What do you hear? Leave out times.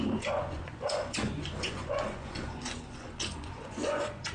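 Close-miked eating sounds: mouth clicks, lip smacks and chewing as two people eat by hand.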